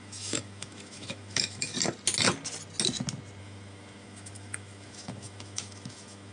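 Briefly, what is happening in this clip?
Light handling of tools and a wooden board on a cutting mat.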